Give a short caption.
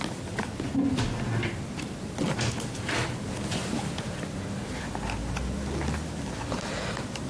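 Small earphone retail box being handled and opened by hand.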